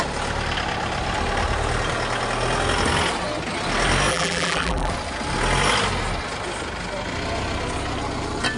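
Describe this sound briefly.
Isuzu D-Max pickup's diesel engine running under load as the truck tries to drive free on a snowy, icy road.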